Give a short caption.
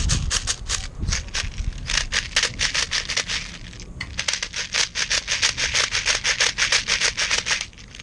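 An airsoft magazine being loaded.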